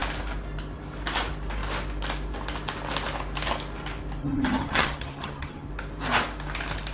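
Plastic snack packet crinkling and crackling as it is handled and torn open by hand, a dense run of sharp, irregular crackles.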